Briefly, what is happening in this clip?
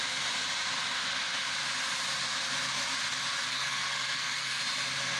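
Airbus A330 airliner's jet engines running steadily as it taxis close by: a loud, even rush of jet noise with faint high whining tones over it.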